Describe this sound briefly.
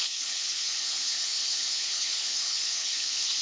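Plasma cutter torch cutting metal: a steady, loud hiss of the arc and compressed air.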